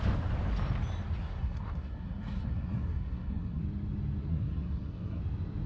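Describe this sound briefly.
Diesel engines of farm machinery running.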